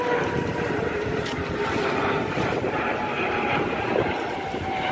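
A steady mechanical drone whose hum slowly falls in pitch, over a low rumble.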